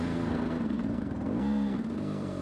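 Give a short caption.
Enduro dirt bike engine revving up and down again and again under load on a steep, rocky trail climb.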